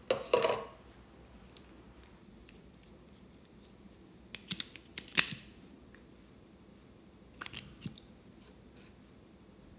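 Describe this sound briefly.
Hands handling small plastic cosmetic containers, a toy-shaped case and a lip tint bottle: scattered sharp clicks and crinkly rustling.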